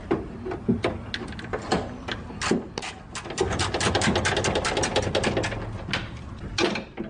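Ratchet wrench clicking in quick runs as a radiator mounting bolt is undone, with a few sharper knocks of metal on metal.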